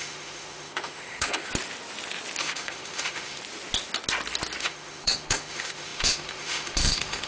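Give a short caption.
Socket wrench on a long extension working the ignition coil mounting bolts of a Shindaiwa EGW151MS engine welder.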